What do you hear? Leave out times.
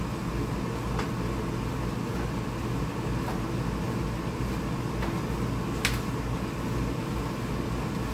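A steady mechanical hum runs throughout. Over it come a few scattered clicks and knocks as a hand chopper strikes cooked cabbage leaves in a plastic bowl.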